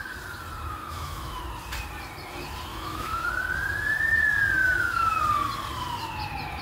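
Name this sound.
siren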